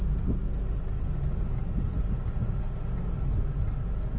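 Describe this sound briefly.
Steady low rumble of a car engine idling, heard from inside the cabin.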